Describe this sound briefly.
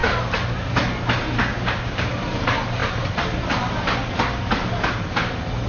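Chef's knife knocking and tapping on a wooden cutting board as a cantaloupe is sliced, in many short irregular knocks, over a steady low hum.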